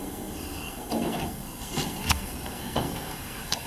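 Sliding doors of a Dover hydraulic elevator closing with a brief rumble, then a few sharp clacks and knocks, the loudest about two and a half seconds in.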